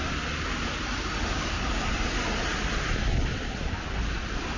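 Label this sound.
siren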